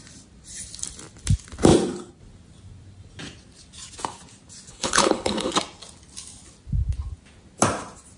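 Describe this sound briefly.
Small plastic cups and egg-shaped containers handled by hand: scattered clicks and knocks as they are picked up, set down and opened, with short rustling scrapes between.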